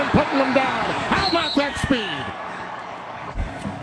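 Football broadcast sound: a man's voice talking over a steady crowd din, with a couple of short thumps. The talking stops about halfway through, and the crowd noise carries on a little lower.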